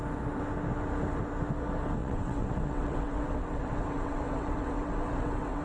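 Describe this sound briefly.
Ship's engines running with a steady hum, mixed with the rush of water churning along the steel hull.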